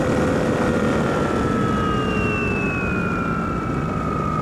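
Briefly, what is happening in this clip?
Electric motor and propeller of a Skywalker FPV model plane heard from its onboard camera, with a rush of wind noise.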